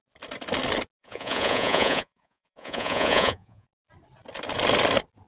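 Sewing machine stitching a sleeve seam onto a kameez in short runs: five spurts of about a second each, with brief stops between them.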